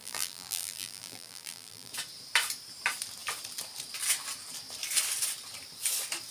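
Wood cooking fire crackling and snapping, with irregular sharp pops as sticks burn and are pushed into the flames, over a steady high-pitched background tone.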